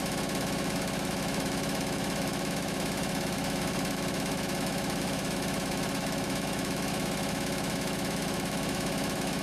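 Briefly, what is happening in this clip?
Beko WTK104121W washing machine running steadily: a constant mechanical hum with several fixed tones and no change in level.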